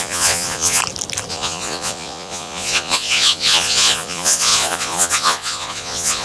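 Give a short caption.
Corgi chewing and licking the last crumbs of food off a plate, picked up close by a microphone on the table: dense, irregular crunching and clicking.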